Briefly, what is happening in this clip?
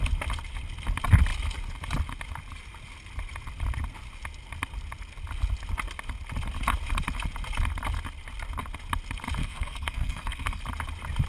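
Mountain bike rattling down a rocky trail, its tyres and frame clattering over stones, with wind rumbling on the microphone. Sharp knocks from hard hits come throughout.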